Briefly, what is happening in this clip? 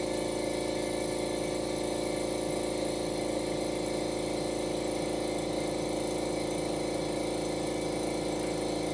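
California Air Tools 8-gallon ultra quiet compressor running steadily, an even motor-and-pump whine.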